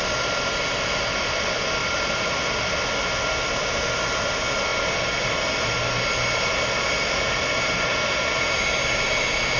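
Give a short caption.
Handheld heat gun blowing a steady rush of hot air with a faint high whine, shrinking heat-shrink tubing over a soldered resistor and wire joint.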